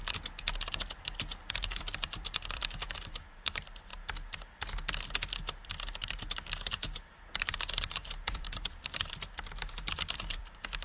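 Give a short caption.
Continuous typing on a low-profile chiclet-style computer keyboard: a dense, irregular run of key clicks with only brief gaps.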